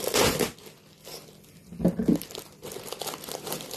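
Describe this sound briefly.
Clear plastic poly bag crinkling and crackling as it is handled and pulled open, in irregular bursts.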